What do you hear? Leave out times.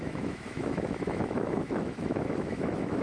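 Rushing glacial river water mixed with wind buffeting the microphone: a steady, rough noise that flickers in loudness.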